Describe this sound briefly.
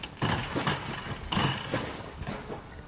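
Building demolition by excavator.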